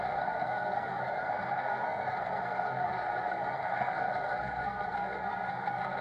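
Milling machine running, its end mill cutting a radius in a workpiece clamped on a rotary table: a steady machine whir with several high ringing tones.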